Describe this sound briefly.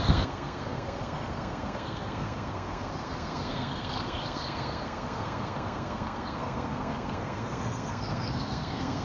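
Songbirds singing short, repeated phrases.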